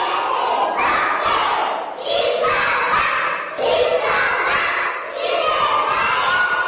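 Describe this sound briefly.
A class of young children chanting loudly together in unison, many high voices at once.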